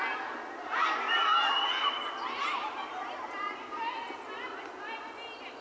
Schulhof mit Kindern
Bundesweiter Probealarm 11:00 Sierene auf Schuldach und andere im Hintergrund
10 September 2020, 11:00